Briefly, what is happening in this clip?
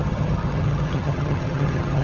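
Steady low engine hum of a car, heard from inside the cabin.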